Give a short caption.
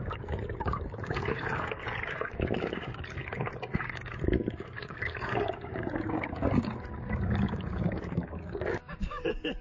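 Underwater sound through a GoPro's housing.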